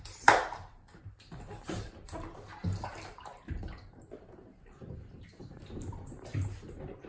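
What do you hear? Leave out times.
An otter splashing and sloshing about in a plastic tub of water: irregular splashes and slaps of water.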